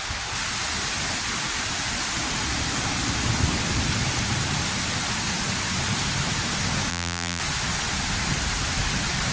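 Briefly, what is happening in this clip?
Heavy rain falling steadily.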